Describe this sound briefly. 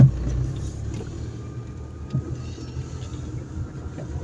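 Car driving slowly, heard from inside the cabin.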